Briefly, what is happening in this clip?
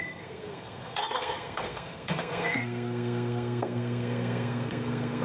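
Microwave oven being started: two short keypad beeps with clicks of the door and buttons.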